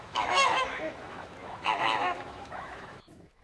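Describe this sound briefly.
A string of different animal calls, one short clip after another.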